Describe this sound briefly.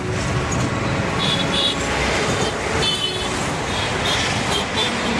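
Busy city road traffic passing close by: buses, taxis and two-wheelers running in a steady stream.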